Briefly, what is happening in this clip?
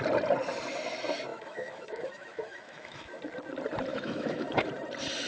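Underwater sound of a scuba diver breathing through a regulator.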